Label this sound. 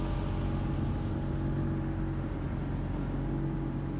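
outboard motor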